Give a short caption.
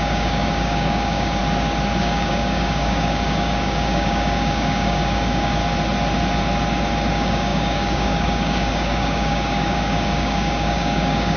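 Steady, unchanging jet-aircraft whine and hum from a parked Boeing 737-800, with a constant high tone over a low rumble.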